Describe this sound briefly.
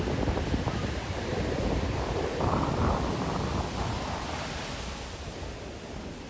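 Ocean surf washing onto a sandy beach, swelling and ebbing, with wind buffeting the microphone.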